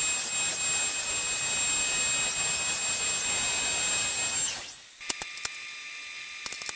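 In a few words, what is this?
workshop machine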